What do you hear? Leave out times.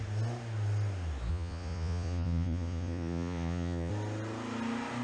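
Ford Focus ST170's 2.0-litre four-cylinder, breathing through individual throttle bodies, on a rolling-road dyno. It revs up and down a few times.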